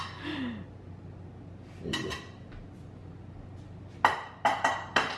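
Metal cutlery and ceramic plates clinking as avocado is served out onto breakfast plates on a stone countertop: a few scattered knocks, then a quick run of four ringing clinks in the last second and a half.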